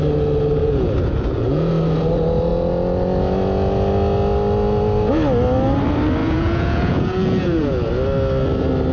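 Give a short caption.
Honda CBR1000RR's inline-four engine under way, revs climbing steadily through the gears and broken by repeated quick throttle snaps that swoop up and drop away, typical of attempts to pop the front wheel up into a wheelie.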